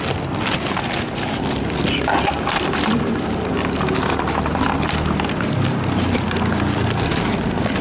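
Rustling and small clicks of a handheld camera carried while walking along a town street, over a steady street background with a faint vehicle hum in the middle; a brief clatter about two seconds in.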